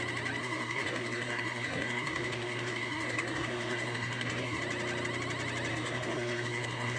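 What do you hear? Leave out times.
Metal lathe running with an air-powered pencil grinder spinning in its tool post: a steady machine hum under a high whine.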